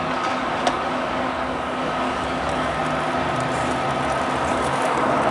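Steady low hum and hiss of background noise, with a single sharp click about half a second in. The hiss turns brighter and louder near the end.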